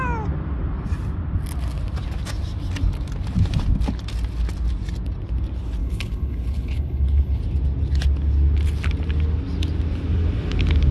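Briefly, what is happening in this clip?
A tabby cat meows.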